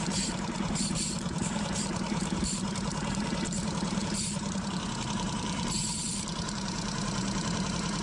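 Boat engine running steadily at trolling speed, a low even hum. A few short hissy rustles on top, the longest about six seconds in.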